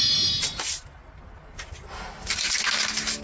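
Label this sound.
spray can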